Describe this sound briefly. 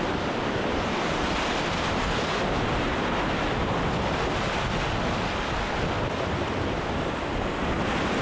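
Whitewater rapids rushing steadily around an open canoe at water level.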